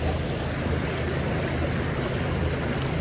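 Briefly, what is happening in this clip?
Creek water running over a shallow, stony riffle: a steady rush.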